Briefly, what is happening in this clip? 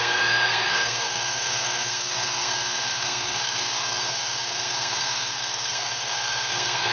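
Work Sharp Ken Onion Edition electric belt sharpener running steadily while a steel knife blade is ground against its abrasive belt, working one side of the edge up to a burr. The motor's hum and faint whine hold steady.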